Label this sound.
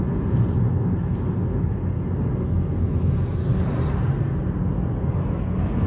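car interior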